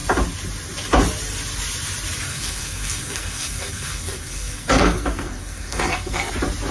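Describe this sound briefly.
Smoked salmon and onion frying in a pan with a steady sizzle, under the clicks and scrapes of a wooden spatula stirring against the pan. A few louder knocks of the spatula on the pan stand out.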